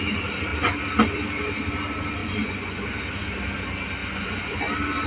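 Caterpillar 320C hydraulic excavator's diesel engine running steadily as it digs, with two sharp knocks about half a second in.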